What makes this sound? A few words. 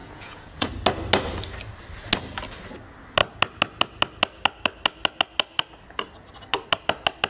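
chisel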